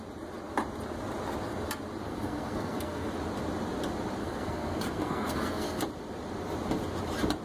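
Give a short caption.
HVAC furnace blower running with a steady rush of air, with several sharp knocks and clicks as the cabinet panel and test hose fitting are handled.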